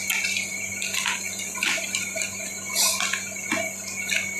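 Cabbage leaves being pulled off the head by hand: faint, irregular small crackles and clicks, over a steady low hum.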